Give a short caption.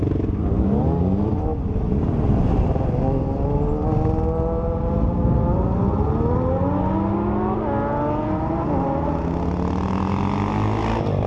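Yamaha FZ6's 600 cc inline-four engine accelerating through the gears: its pitch climbs and drops back at each shift several times.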